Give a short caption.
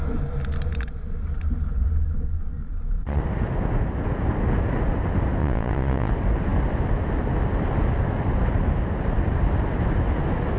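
Tyre rumble and wind buffeting of a 2004 Pontiac Grand Prix GTP driven fast on a gravel dirt road, picked up close to its front wheel, with loose stones clicking and pinging against the body. The sound changes abruptly several times.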